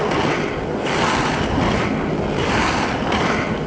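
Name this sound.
skate wheels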